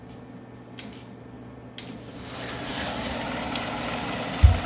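Océ TCS 500 wide-format plotter feeding paper from its roll drawer: a few faint clicks, then about halfway in the roll drive starts and runs steadily as the paper is drawn in smoothly for trimming. A brief low thump near the end.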